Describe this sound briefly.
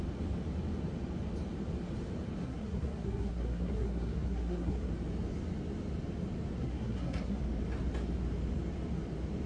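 Pittsburgh Red Line light-rail car running, heard from inside: a steady low rumble.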